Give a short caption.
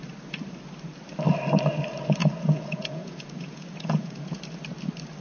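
Underwater ambience: a constant crackle of fine clicks, typical of snapping shrimp on a rocky reef.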